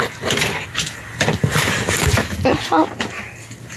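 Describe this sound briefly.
Scattered knocks, clicks and rubbing from a phone being handled and carried.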